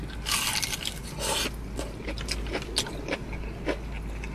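Close-up eating sounds: two short crisp bites into fried chicken wings about half a second and one and a half seconds in, then chewing and small wet mouth clicks.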